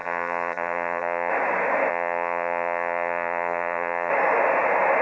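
Shortwave band noise: steady hiss from a Kenwood TS-480 receiver in SSB mode on the 20 m band, cut off sharply above about 2.5 kHz by its 2.4 kHz filter, with no station coming through. The hiss gradually rises in level as the receiver's automatic gain control recovers.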